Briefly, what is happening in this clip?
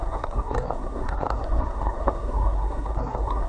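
A vehicle driving slowly over a rough dirt and gravel surface, heard from inside the cabin: a steady low rumble with many small crackles and clicks from the tyres on loose stones.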